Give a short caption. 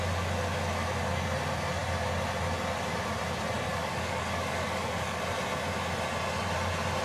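Handheld blow torch burning steadily with a hiss and a low rumble, its flame held on a 3D printer hot end to melt off hardened PLA plastic.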